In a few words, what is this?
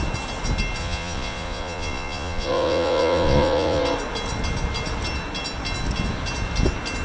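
train horn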